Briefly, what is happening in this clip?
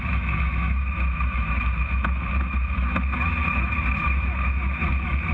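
Radical sports racer's engine heard onboard.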